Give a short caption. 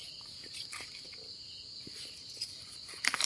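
Night insects trilling steadily on one high pitch. Over them come scattered short clicks and scrapes of a knife blade working in soil and dry leaves while termite mushrooms are dug up.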